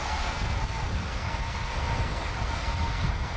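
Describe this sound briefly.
Kiha 40 diesel railcar running.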